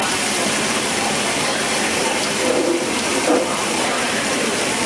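Food sizzling on a hot cast-iron teppanyaki plate, a steady hiss, with a light knock about three seconds in as a bowl is set down on the tray.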